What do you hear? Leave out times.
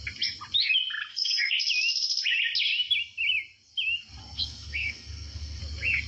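Several songbirds chirping and singing over one another: busy runs of short chirps, trills and whistled notes with only brief pauses.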